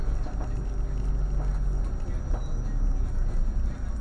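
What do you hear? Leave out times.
Motor vehicle driving on a town street: steady low engine and road rumble.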